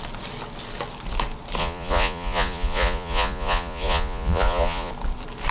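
A gloved hand tossing sliced onion and chilies in chili flakes and soy-sauce seasoning in a stainless steel bowl: irregular clicks and knocks as the pieces hit the metal, about two or three a second, starting about a second in.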